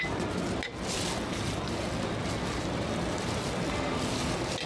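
A spatula spreading chocolate-hazelnut spread over a crepe on a griddle, with a few sharp clicks: two within the first second and one near the end. A steady hiss sits underneath.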